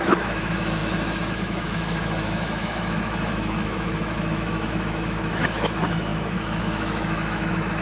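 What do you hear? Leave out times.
JCB 3DX backhoe loader's diesel engine running steadily under load as the backhoe arm digs.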